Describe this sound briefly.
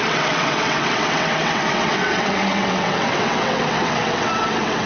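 Heavily loaded lorry's diesel engine running under load as the truck drives slowly past and into a hairpin bend.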